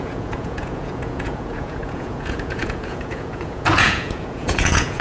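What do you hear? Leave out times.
Plastic stepper-motor cable connectors being handled and fitted onto a stepper driver, giving a handful of short, sharp clicks and knocks with long pauses between them.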